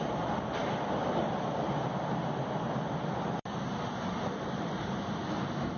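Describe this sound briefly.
Inside an MBTA Red Line 1900-series subway car under way: steady running rumble of the wheels on the rails and the car's motors.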